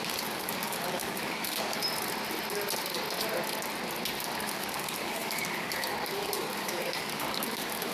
Kidričeva ulica, Bevkov trg - a jet of water
6 June 2017, 17:49